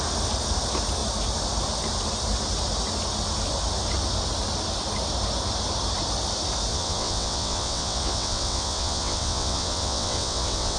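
Steady, unbroken high-pitched drone of an insect chorus, over a low steady rumble.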